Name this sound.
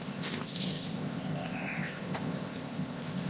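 outdoor ambience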